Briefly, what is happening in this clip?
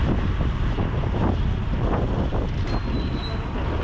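Honda Super Cub C125's single-cylinder engine and wind noise while riding.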